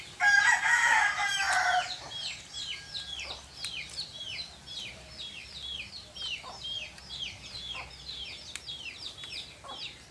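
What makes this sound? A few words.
rooster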